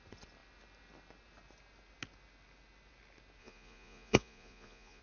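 A few sharp single clicks over a low steady hiss, one much louder than the rest about four seconds in.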